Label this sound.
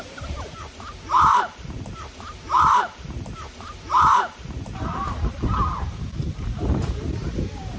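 crow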